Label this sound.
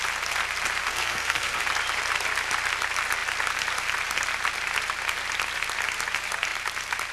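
audience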